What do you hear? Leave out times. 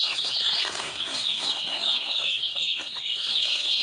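A flock of about a thousand three-day-old chicks peeping all at once: a continuous chorus of high, short, falling cheeps overlapping one another.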